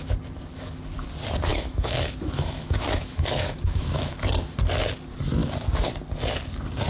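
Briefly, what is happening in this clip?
Soft bread dough being kneaded hard by hand in a glass bowl.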